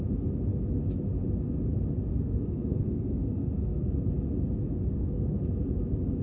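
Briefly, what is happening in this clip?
Airbus A320 cabin noise during the climb, heard from a window seat over the wing: a steady, deep rumble of the jet engines and the airflow over the fuselage, with a faint steady whine above it.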